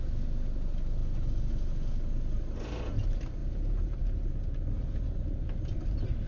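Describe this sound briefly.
Camper van's engine running with a steady low rumble.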